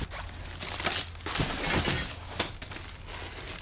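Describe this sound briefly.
Cardboard and plastic packaging being handled as a window air conditioner is unpacked: the box dragged off, plastic wrap crinkling and tape tearing, with scattered knocks and scrapes.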